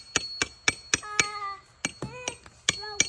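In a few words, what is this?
hammer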